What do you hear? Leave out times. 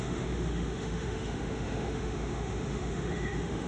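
Ride inside a New Flyer XDE40 diesel-electric hybrid city bus under way: a steady low drone of the drivetrain with road noise, and a few faint light rattles.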